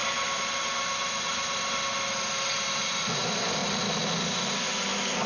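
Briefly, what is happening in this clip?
Half-horsepower drill press driving a nine-spindle multiple-spindle drilling head at about 3,000 RPM, running with a steady whine as nine quarter-inch bits drill into dense HDPE plastic. The press barely has enough power for the job, and the head slows a little under the load.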